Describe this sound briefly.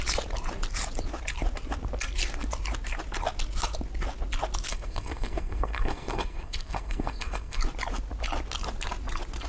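Whole apples being bitten into and chewed: irregular crisp crunches, with several louder bites standing out.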